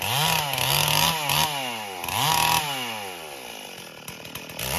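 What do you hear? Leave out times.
Stihl MS440 two-stroke chainsaw cutting into a tree trunk at full throttle.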